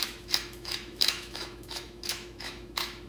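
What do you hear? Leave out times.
Garlic salt shaken from a plastic shaker onto raw steak as a soft hiss.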